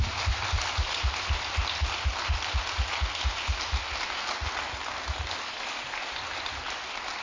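Audience applause, with one person's claps close to a microphone heard as heavy thumps about four a second until about five and a half seconds in; the applause then goes on more softly.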